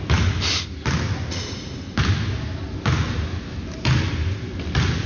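Basketball being dribbled on a hardwood gym floor: a slow, even series of thuds, about one bounce a second.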